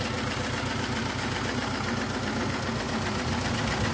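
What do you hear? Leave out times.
A T-25 tractor's two-cylinder air-cooled diesel engine running steadily with a fast, even chugging.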